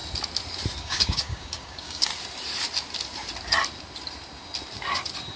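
An English Setter's claws tapping and scrabbling on stone paving as it lunges and snaps at a hand brush: faint, scattered clicks, with two short rustles in the second half.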